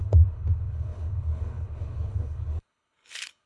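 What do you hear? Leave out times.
Wooden rolling pin rolling over dough on a tabletop.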